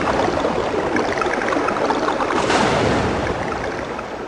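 A soft rushing wash of noise, like surf, under the title slides. It swells about two and a half seconds in, then fades away toward the end.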